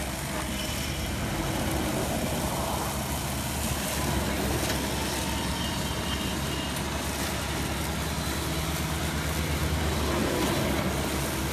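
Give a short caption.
Multihog tool carrier's engine running steadily under load while its Mulag cable-barrier mower heads cut tall grass along the wire-rope barrier.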